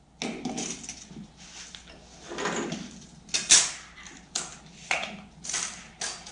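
Pencil scratching layout marks on a wooden workbench top, mixed with the small clicks and taps of a tape measure being handled: a string of short scratchy strokes, one longer stroke near the middle.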